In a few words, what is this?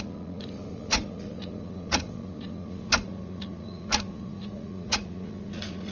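ticking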